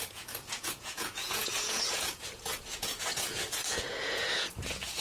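Scissors snipping along the edge of a padded paper mailing envelope: a run of short cuts with paper rasping between them. There is one sharper click about four seconds in.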